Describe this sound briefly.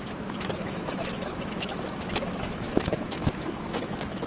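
Someone eating a bowl of ramen with chopsticks: irregular light clicks of the chopsticks against the ceramic bowl over a faint hiss.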